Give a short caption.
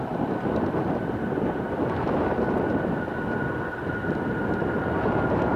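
Airbus A340-300's four CFM56 jet engines during its landing roll.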